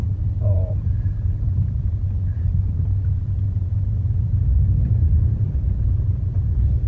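Low, steady rumble of a vehicle driving slowly, heard from inside the cab.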